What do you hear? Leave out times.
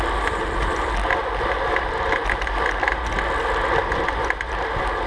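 Steady wind rush buffeting an action camera's microphone on a road bike at about 45–48 km/h, with a deep continuous rumble underneath.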